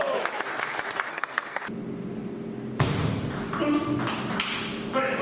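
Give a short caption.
Table tennis ball clicking off the bats and the table in quick exchanges during rallies, with a few short shouted voice calls in between and a steady low hum of the hall.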